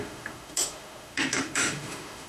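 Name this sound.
rag wiping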